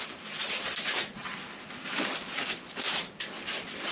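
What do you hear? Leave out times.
Irregular knocks, clinks and scrapes of stainless exhaust pipe sections and clamps being handled and fitted together.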